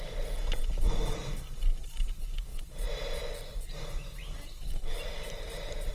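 A climber breathing hard in heavy puffs about every second and a half while scrambling up a steep rock section, close to the camera's microphone. Under it runs a low rumble with a few knocks from the handheld camera being handled.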